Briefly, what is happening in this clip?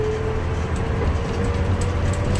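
Inside a city town bus: a steady low engine rumble, with a drivetrain whine that rises in pitch each time the bus pulls away and accelerates, several times over.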